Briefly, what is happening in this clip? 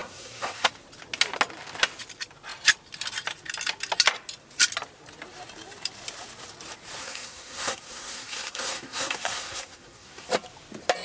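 Metal camping cookware and a gas stove being handled on a wooden table: irregular clinks, knocks and scrapes.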